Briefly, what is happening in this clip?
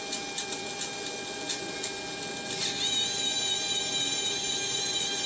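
Kollsman servo altimeter's small servo motor and gear train running, driving the pointer and drum counter to follow the synchro input. First comes a run of light clicks.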